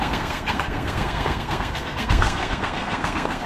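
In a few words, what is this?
wind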